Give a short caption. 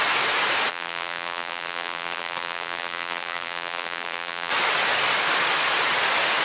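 Steady rushing of a waterfall plunging into a pool.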